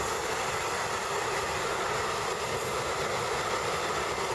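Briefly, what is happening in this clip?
Freight train of hopper wagons hauled by an electric locomotive approaching and passing at speed.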